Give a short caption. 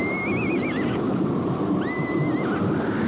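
Horses neighing, three wavering whinnies, over a dense steady rumble.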